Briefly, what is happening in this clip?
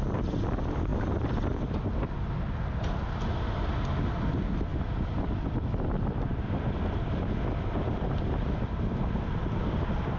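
Steady wind buffeting the microphone of a bike-mounted camera on a road bike moving at about 25 mph.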